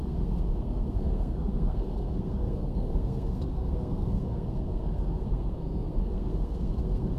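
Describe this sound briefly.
Cabin noise of an Airbus A319 taxiing: the steady low rumble of its idling jet engines and the airliner rolling over the taxiway, with a faint steady hum.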